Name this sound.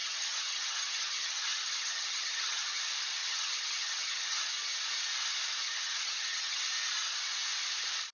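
hiss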